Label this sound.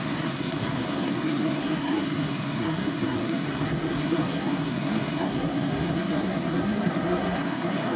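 sawmill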